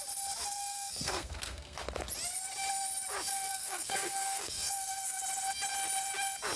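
High-speed die grinder whining at a steady high pitch while chamfering the port edges of a Yamaha 701 cylinder, with short scraping streaks each time the cutter touches the metal. It stops about a second in and spins back up about a second later.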